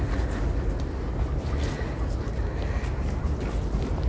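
Soft footsteps walking on grass, faint and evenly spaced, over a low steady rumble.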